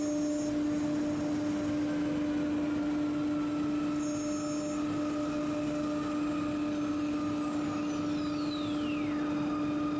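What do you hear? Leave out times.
CNC router spindle running with a steady, even whine while it mills grooves into an MDF door panel, over the hiss of the dust extraction.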